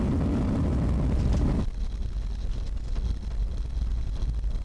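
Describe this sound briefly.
Subaru EJ22 flat-four engine in a VW bus, heard from inside the cabin while driving on a dirt road, with steady road rumble and the engine pitch rising and falling.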